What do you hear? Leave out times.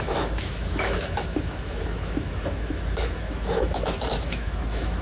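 Close-up eating sounds: chewing and lip smacking, with scattered short clicks and smacks over a steady low room hum.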